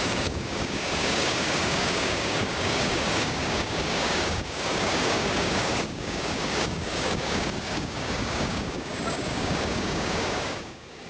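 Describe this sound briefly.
Storm surf: heavy waves crashing against a sea wall and washing across a flooded seafront, with wind gusting on the microphone.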